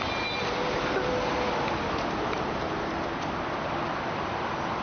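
Steady traffic noise from a city street.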